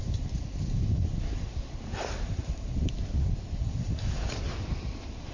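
Wind rumbling on the microphone, with two faint calls from distant sandhill cranes, one about halfway through and a weaker one a couple of seconds later.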